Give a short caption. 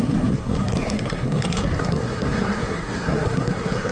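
Lectric XPeak fat-tyre electric bike ridden along a muddy dirt trail: steady tyre and drivetrain rumble with scattered knocks from bumps, and wind on the microphone.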